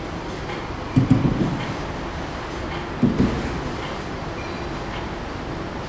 建國陸橋, Changhua City - Under the bridge
Under the bridge, The train runs through, Traffic sound, Factory machinery operation sound
Zoom H2n MS+XY
Changhua City, Changhua County, Taiwan, 15 February 2017